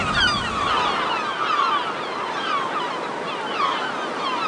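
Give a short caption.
Lesser black-backed gull colony calling: many birds at once, a dense chorus of overlapping short, falling calls.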